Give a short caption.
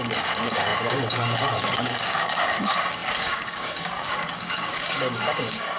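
Raw peanuts being dry-roasted and stirred with wooden chopsticks in a nonstick frying pan: a steady rattle of many small clicks as the nuts tumble against the pan and each other.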